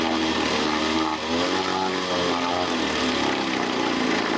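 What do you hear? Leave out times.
Sears Game Fisher 1.2 hp two-stroke outboard motor running in a test barrel, with its freshly rebuilt carburetor.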